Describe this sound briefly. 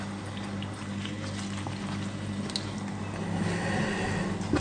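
Tissue rubbing and wiping around the heating plate in the base of a Tommee Tippee electric steriliser, clearing limescale loosened by vinegar.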